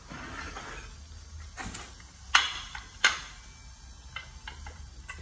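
Quarry tiles clacking as they are handled out of the box and set down into place: a few sharp knocks around the middle, then lighter ticks.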